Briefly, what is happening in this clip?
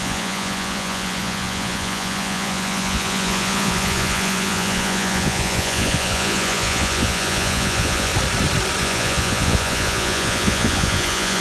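2017 Mitsubishi Mirage G4's 1.2 L MIVEC three-cylinder engine idling with a steady hum and an even tone.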